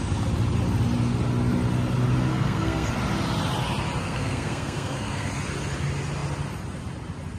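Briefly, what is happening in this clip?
City road traffic, with motor vehicle engines running and passing close by and an engine note that rises and falls.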